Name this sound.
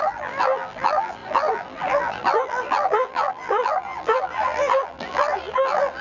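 dog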